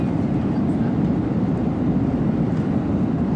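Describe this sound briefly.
Steady, deep roar inside the cabin of an Airbus A321-211 on final approach: airflow and its CFM56 engines, heard from a window seat.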